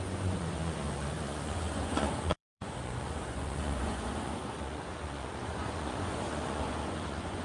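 Street traffic noise with a steady low engine rumble. The sound drops out completely for a moment about two and a half seconds in.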